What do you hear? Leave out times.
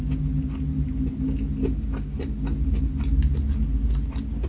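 Close chewing and biting of a meal of rice, fried shrimp, sambal matah and raw lettuce eaten by hand, with wet mouth sounds and scattered crunches.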